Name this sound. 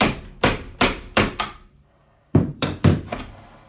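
handsaw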